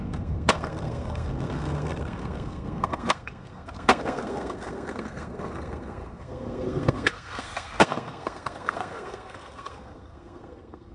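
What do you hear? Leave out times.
Skateboard wheels rolling over rough concrete and asphalt, broken by sharp cracks of the board popping and landing, several times.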